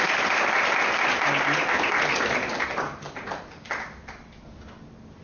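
Audience applauding. The clapping thins out about three seconds in and dies away with a few last claps around four seconds.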